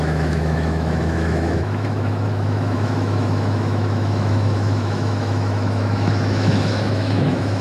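A fire engine's motor running steadily with wind noise; its low hum shifts to a new steady pitch about two seconds in. No siren wail is heard.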